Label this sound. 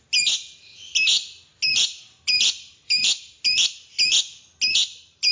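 lovebird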